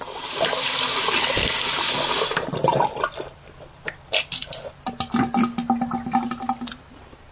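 Bathroom tap running hard into the sink for about two and a half seconds, then shut off, followed by a run of quick small clicks and scrapes at the basin.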